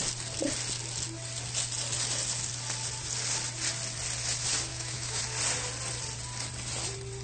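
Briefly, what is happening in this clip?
Thin plastic grocery bag crinkling and rustling irregularly as a cat shifts inside it and the bag is lifted by its handles, over a steady low hum.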